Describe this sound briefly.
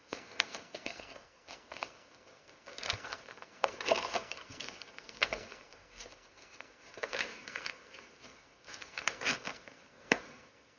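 Handling noise from a zippered hard-shell phone case: irregular scraping, rustling and sharp clicks of plastic and fabric as it is turned over and worked by hand.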